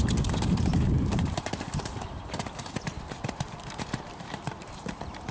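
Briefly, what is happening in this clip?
A horse's hooves cantering on a sand arena: a steady run of dull hoofbeats.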